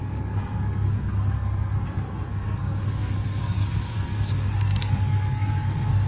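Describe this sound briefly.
Steady low mechanical hum with a faint steady whine above it, and a few light ticks.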